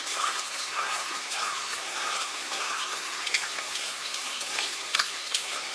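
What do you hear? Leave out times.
Steady rain falling, with many individual drops ticking sharply on nearby surfaces.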